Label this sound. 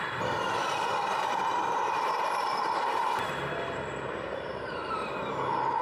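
race car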